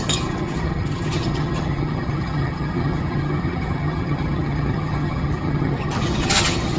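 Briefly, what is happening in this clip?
Steady low rumble of traffic and machinery.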